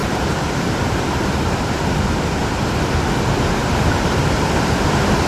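Steady rush of flowing river water running over a shallow riffle close to the microphone.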